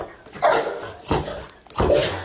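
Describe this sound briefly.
A young dog barking in play.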